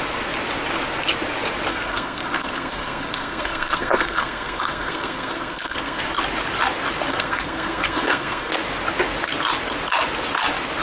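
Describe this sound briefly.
Close-up crunching and chewing of crispy fried chicken coated in spicy sauce.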